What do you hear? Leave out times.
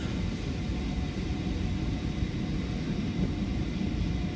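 Boeing 757 cabin noise heard from a window seat: a steady low rumble of the engines and airframe.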